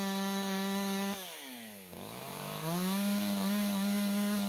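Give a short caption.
Echo CS-620P two-stroke chainsaw running at high revs, cutting wood.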